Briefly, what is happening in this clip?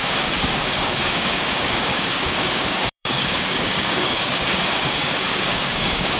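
Waterfall pouring into its plunge pool.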